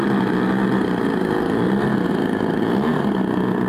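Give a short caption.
Engines of large radio-controlled model warbirds, a twin-engined Heinkel He 111 and Ju 87 Stukas, running on the ground.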